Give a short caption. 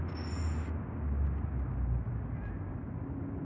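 Outdoor road traffic.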